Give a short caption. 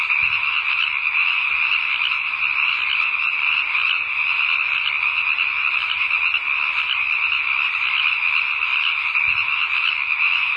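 Dense, steady chorus of frogs croaking, many calls overlapping without a break.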